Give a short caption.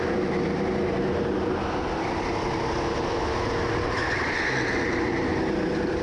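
Indoor racing go-kart running at speed, heard onboard, its motor note rising and falling a little through the lap, with brief tyre squeals in places.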